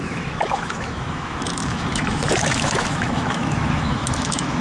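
Kayak being paddled: water splashing and dripping off the paddle blades and trickling along the plastic hull, with scattered small drips and splashes, a little louder from about halfway through.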